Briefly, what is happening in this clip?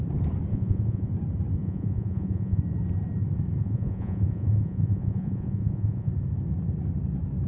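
Cummins ISL9 diesel engine of a 2010 NABI 40-SFW transit bus running under way, heard inside the cabin from the rear seats as a steady low drone.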